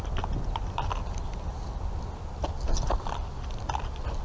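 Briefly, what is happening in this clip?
Scattered plastic clicks and rustling from a cordless hedge trimmer and its battery pack being handled, over a steady low rumble. The trimmer's motor is not running.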